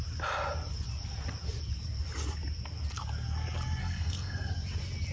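A hand mixing and scooping rice and curry on a banana leaf: a few soft squishing, rustling touches over a steady low hum and a thin, steady high whine.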